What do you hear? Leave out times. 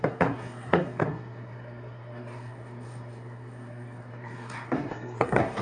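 Irregular sharp metal knocks and clinks of iron tools being handled at a coal forge while the iron heats, in two spells with a quieter stretch between, over a steady low hum.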